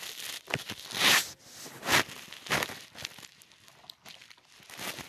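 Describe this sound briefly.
Irregular rustling and crinkling: a string of short noisy swishes, uneven in spacing and loudness.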